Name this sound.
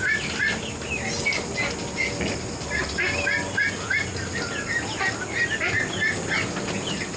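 kitten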